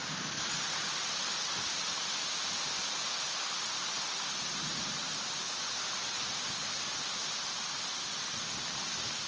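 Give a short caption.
Heavy thunderstorm downpour: a steady, dense hiss of rain. A few short, low rumbles of thunder are scattered through it.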